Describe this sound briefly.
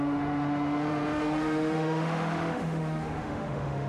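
Onboard sound of a classic SAAB 900 race car's turbocharged four-cylinder engine under racing load, heard from inside the cabin.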